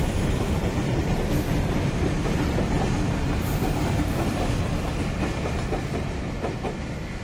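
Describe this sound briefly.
Freight train of covered wagons rolling past.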